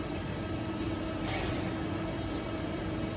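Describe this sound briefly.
TK68-series CNC horizontal boring mill drilling into a steel beam: the spindle and twist drill run steadily, with a constant machine hum and cutting noise.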